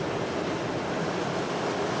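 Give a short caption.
Ocean surf breaking and washing over a rocky shore after a storm, a steady rushing that swells and eases slowly.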